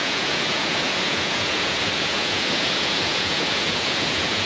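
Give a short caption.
Neer waterfall's falling water: a loud, steady rush of noise that holds even throughout.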